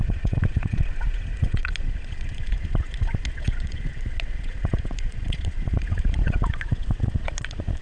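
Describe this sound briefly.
Underwater sound picked up by a GoPro inside its waterproof housing: a muffled, uneven low rumble of water moving against the case, with scattered faint clicks and a thin steady hum higher up.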